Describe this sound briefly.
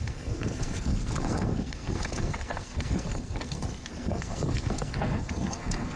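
YT Industries Jeffsy mountain bike ridden over a bumpy woodland dirt trail: tyres rumbling over the ground with dense, irregular rattling and clicking from the bike.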